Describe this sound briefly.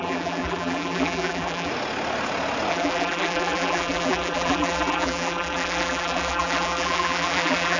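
Valtra XM tractor's diesel engine running as the tractor drives around and turns.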